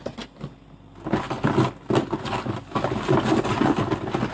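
Plastic bags and paper packaging rustling and crinkling as they are handled, with irregular clicks and taps. It is quiet at first and starts about one and a half seconds in.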